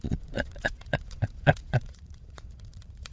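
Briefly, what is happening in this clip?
A man's soft, breathy laughter.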